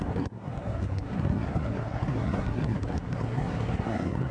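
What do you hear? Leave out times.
Steady wind rushing over the microphone of a camera on a moving motorcycle, with engine and road noise underneath.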